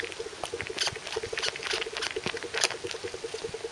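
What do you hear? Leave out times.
Cat suckling on a person's finger.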